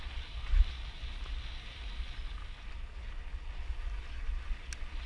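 Wind buffeting an action camera's microphone while riding a mountain bike, over a steady hiss of tyres rolling on a dirt trail. A single sharp click near the end.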